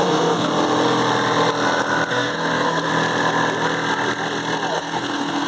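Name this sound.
jigsaw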